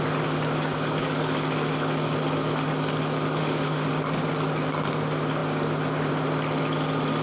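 Pumpkin-starch fritters frying in hot sunflower oil in a pan, a steady sizzle. A few light clicks come from a fork against the pan and plate as fried fritters are lifted out. A steady low hum runs underneath.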